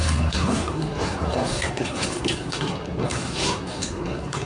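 Close-miked eating sounds: faint chewing with scattered small wet clicks and smacks of mouths and fingers working rice and curry.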